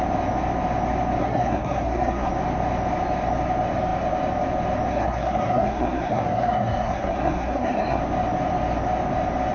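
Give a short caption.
Trotec Speedy 300 laser engraver running a raster photo engraving, its head sweeping rapidly back and forth: a steady whirring hum with a strong mid-pitched drone, unchanging throughout.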